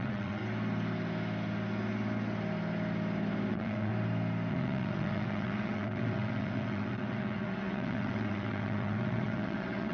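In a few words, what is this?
diesel engine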